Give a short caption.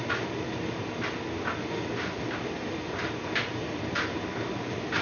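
Hotpoint Ultima S-Line washer dryer running a drying cycle: a steady motor and fan hum as the drum turns.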